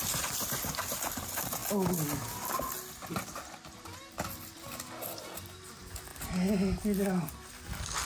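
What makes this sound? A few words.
horse hooves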